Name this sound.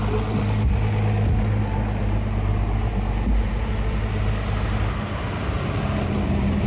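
tractor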